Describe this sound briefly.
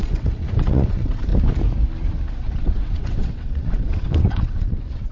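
Mountain bike riding fast down rough dirt singletrack: tyres rumbling over the dirt and the bike rattling and knocking over bumps and ruts, with wind buffeting the bike-mounted camera microphone.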